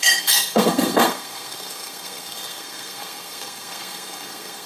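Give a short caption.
Pesto pasta with shrimp and fish sizzling in a frying pan as it is stirred.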